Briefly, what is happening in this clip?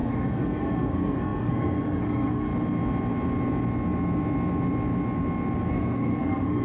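Airbus A321neo's turbofan engines heard from inside the cabin during the climb after take-off.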